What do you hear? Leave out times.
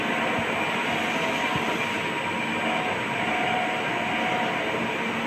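Steady workshop machinery noise.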